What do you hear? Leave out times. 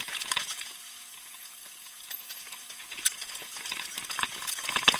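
Mountain bike descending a rocky gravel trail: tyres crunching over loose stone, with the bike rattling and clattering in bursts over the rougher sections, several times.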